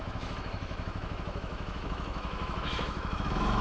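Motorcycle engine running as the bike rides along, a steady rapid run of low firing pulses that grows louder near the end.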